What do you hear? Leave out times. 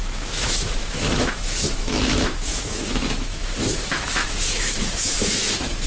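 Hands rubbing and pressing over clothing during a dry massage.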